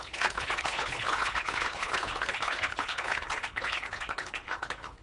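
Audience applauding a speaker's introduction: dense clapping that thins out to a few last claps near the end.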